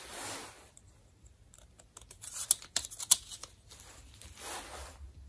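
Plastic-and-steel onion holder handled in gloved hands: soft swishing rubs, and a quick cluster of light clicks and taps about two and a half seconds in as the plastic guard is fitted over the steel prongs.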